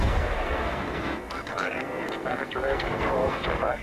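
Fighter jet passing low and fast: a loud rush of jet noise that starts suddenly, is loudest at first, then carries on as a steady roar, with voices over it from about the middle.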